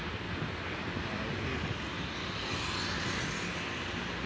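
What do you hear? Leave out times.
Steady street traffic noise: the low rumble of car engines idling and running at a city intersection.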